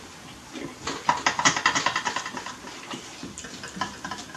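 Eating sounds: a sub sandwich being picked apart by hand and chewed, with a quick run of small crackly clicks about a second in that thin out toward the end.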